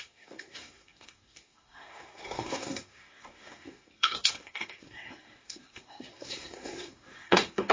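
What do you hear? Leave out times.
Chopsticks and spoons clicking and scraping against ceramic bowls and plates during a meal, in irregular clinks, some sharper than others, with the small mouth sounds of eating between them.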